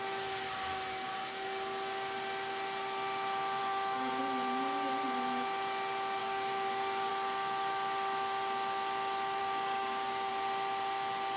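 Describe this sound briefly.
CapSpray HVLP turbine sprayer running steadily with a constant whine of several fixed tones. Air hisses from the spray gun on top of it as the gun is worked.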